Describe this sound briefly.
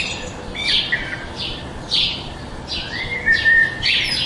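Birds chirping.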